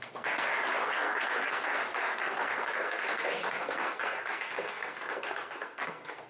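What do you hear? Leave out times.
A small audience applauding.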